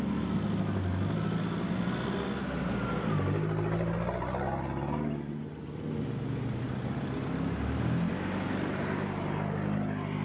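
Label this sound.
4WD vehicle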